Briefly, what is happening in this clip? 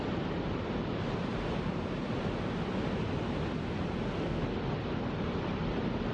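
Water released through a single conduit outlet of Koshibu Dam, a concrete arch dam, jetting from the dam face and crashing into the river below: a steady, unbroken rushing noise.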